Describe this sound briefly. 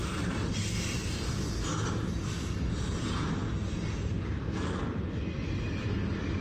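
Freight train of double-stack intermodal well cars rolling past close by, a steady heavy rumble of steel wheels on rail.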